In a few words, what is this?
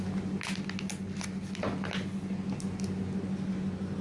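plastic packaging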